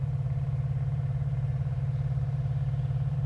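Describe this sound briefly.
Steady low hum from a crashed FPV drone lying in the grass, unchanging throughout.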